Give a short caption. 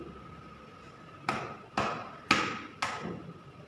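A wooden stick tapping on a hardcover book.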